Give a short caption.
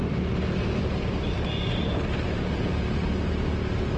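TVS Jupiter scooter's engine running steadily on the move, with wind rushing over the microphone.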